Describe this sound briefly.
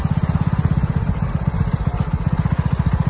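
Motorcycle engine running steadily at low speed, a fast, even low-pitched pulsing.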